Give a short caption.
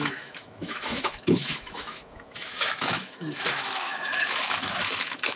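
Trading-card packaging being opened by hand: cardboard and wrapper tearing and crinkling in irregular bursts, with scattered clicks and handling noises.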